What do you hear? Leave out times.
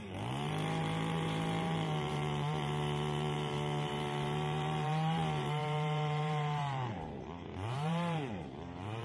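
Erman HM5200A two-stroke chainsaw running.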